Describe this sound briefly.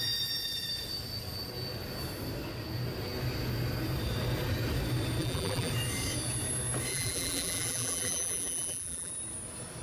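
Freight train cars rolling past, wheels squealing on the rails with high thin tones that come and go over a steady low rumble.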